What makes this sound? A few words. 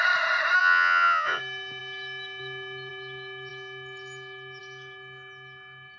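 rooster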